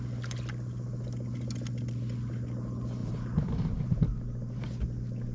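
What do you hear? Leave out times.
Steady low hum of a bow-mounted electric trolling motor.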